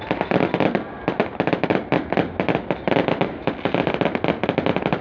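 Aerial fireworks going off in a rapid, continuous string of cracks and bangs, many a second, with crowd voices underneath.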